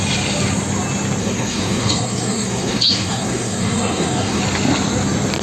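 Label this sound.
bird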